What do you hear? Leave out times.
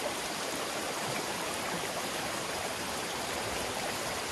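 Rushing creek water spilling over small waterfalls, a steady even rush.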